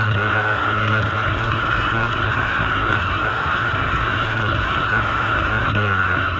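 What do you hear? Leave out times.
An off-road 4x4's engine runs under changing throttle.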